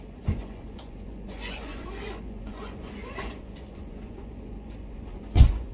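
A hard-shell suitcase being handled on a bed: a dull thump about half a second in, some rustling, and a louder thump near the end as it is laid open.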